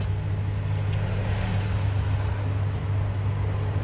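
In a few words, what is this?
hum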